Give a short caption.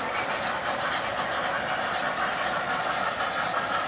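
MTH Premier PRR T-1 O-gauge model steam locomotive and express freight train running on three-rail track.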